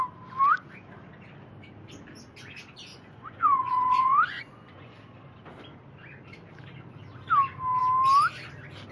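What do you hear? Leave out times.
Cockatiels calling.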